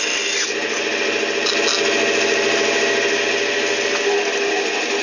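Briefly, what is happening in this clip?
Bandsaw switching on and running steadily while its blade cuts a 7/16-inch wooden dowel to length.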